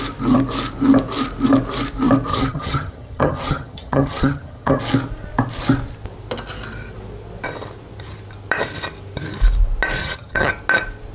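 Chef's knife chopping leafy greens on a wooden cutting board, the blade knocking on the board. The knocks come as an even run at first, then as more spaced, uneven strokes, with a last quick cluster near the end.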